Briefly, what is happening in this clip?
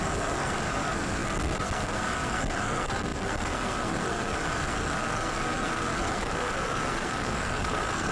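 FPV racing quadcopter's 3000KV brushless motors and propellers whining loudly over a steady hiss, their pitch drifting a little up and down with throttle.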